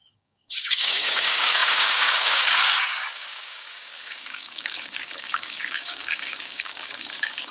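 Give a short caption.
A whole fish going into hot oil to deep-fry.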